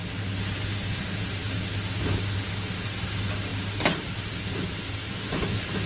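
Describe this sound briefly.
Sliced beef and onions sizzling in a frying pan, with scattered clicks and scrapes of a spatula stirring them, over a steady low hum.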